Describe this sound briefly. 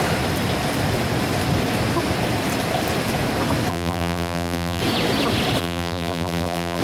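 Forest ambience.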